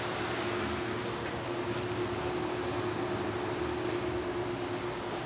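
Steady mechanical hiss and hum of workshop machinery, with one faint constant tone running under the noise.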